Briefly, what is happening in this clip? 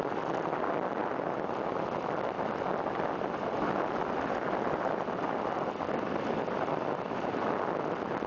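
Steady rush of wind over a camera microphone fixed to a bicycle's stem, on a fast downhill ride.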